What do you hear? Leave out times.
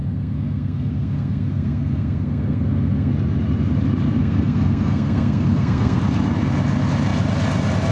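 Diesel locomotives of a BNSF double-stack freight train, eleven units led by a GE C44-9W, approaching and passing while pulling the train.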